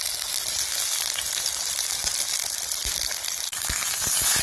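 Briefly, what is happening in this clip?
Steak searing in a hot cast iron skillet: steady, crackling sizzle.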